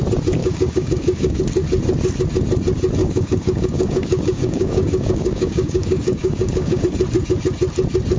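Outrigger fishing boat's engine running steadily, with a fast, even beat of about eight pulses a second over a low rumble.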